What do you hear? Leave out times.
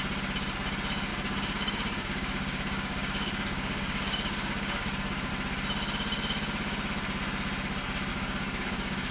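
The gasoline engine of a portable bandsaw sawmill running steadily.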